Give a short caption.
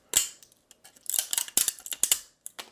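Pliers snapping support material off a 3D-printed plastic boat cabin: a run of irregular sharp clicks and cracks as the supports break away.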